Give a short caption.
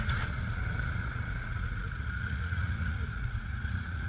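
Side-by-side UTV engines running in a mud bog.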